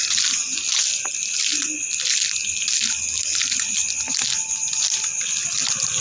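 Irregular gritty crunching clicks of footsteps walking on a sandy road, over a steady high-pitched hiss.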